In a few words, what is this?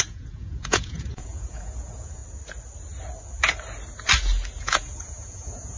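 nail gun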